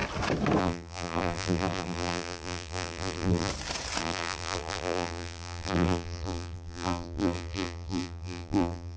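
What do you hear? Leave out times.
Bristle paintbrush stroking and dabbing liquid onto rusty sheet metal.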